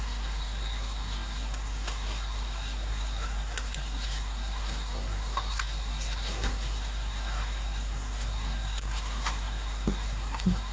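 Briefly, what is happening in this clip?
Steady high drone of forest crickets, with scattered light taps and knocks as sharpened stakes are pushed into the earth floor of a pit.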